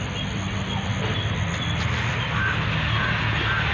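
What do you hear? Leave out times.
Steady outdoor ambience: an even hiss over a low hum.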